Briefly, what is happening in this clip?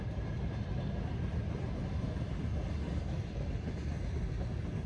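A freight train's wagons rolling past, a steady heavy rumble of steel wheels on the rails with faint regular clicks.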